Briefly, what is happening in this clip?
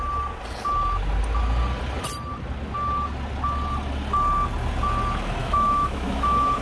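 Caterpillar IT28B loader's diesel engine running.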